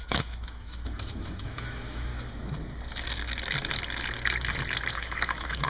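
Kitchen sink faucet turned on, running water pouring into a paper instant-oatmeal packet; the steady water noise starts a little over two and a half seconds in, after a couple of short clicks near the start.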